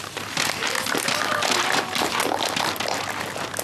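A small group clapping their hands, a dense patter of claps that starts about half a second in and thins out near the end.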